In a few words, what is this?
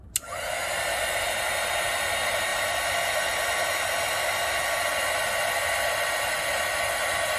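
heat gun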